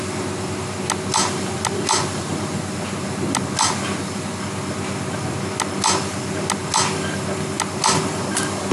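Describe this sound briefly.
Computer mouse clicking: irregular sharp clicks, many in close pairs (press and release), as parts and wires are placed by mouse. A faint steady hum lies underneath.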